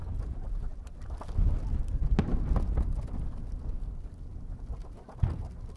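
Aerial firework shells bursting: low booms that rumble on, with sharp reports about two seconds in and again near the end.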